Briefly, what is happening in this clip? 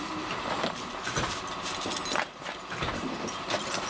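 Metal knob-lock parts being handled and packed by hand: a dense run of small clicks and clinks of brass and steel pieces.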